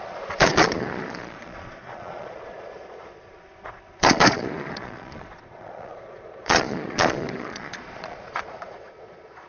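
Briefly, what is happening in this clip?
Gunfire from an M4-style AR-15 carbine.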